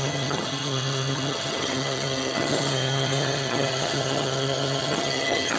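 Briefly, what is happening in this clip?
ELC children's toy vacuum cleaner switched on and running its built-in vacuum-cleaner sound, a steady hum with a whine, like a real vacuum cleaner.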